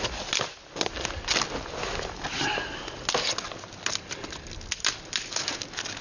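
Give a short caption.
Dead branches being snapped by hand for firewood: a series of sharp cracks.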